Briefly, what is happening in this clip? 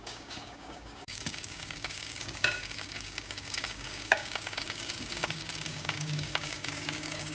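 Banana pancakes frying in butter in a pan.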